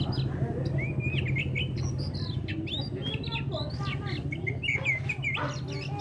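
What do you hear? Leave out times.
Oriental magpie-robin singing: a quick, varied run of short chirps and whistled notes that bend up and down, over a low steady hum.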